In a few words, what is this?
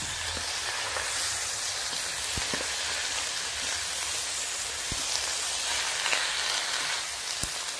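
frying food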